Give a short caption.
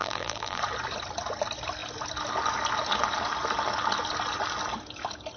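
Water trickling and splashing down a hand-carved wooden fountain into its basin, fed by a pump. It is a small, steady water sound that swells a little and eases off.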